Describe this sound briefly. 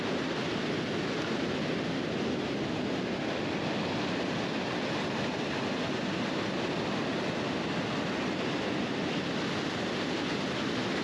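Waves breaking on a beach in a steady, loud rush of surf, with wind blowing across the microphone.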